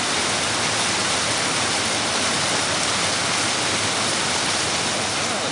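Steady rush of a mountain stream or small waterfall cascading over rocks, an even hiss with no breaks.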